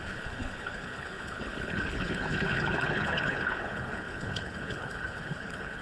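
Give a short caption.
Scuba diver breathing through a regulator, heard from inside an underwater camera housing.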